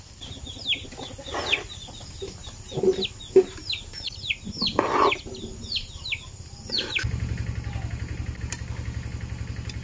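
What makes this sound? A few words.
chicken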